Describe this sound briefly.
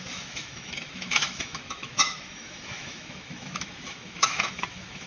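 Scattered clicks, knocks and short metallic rattles of e-bike parts and tools being handled during assembly.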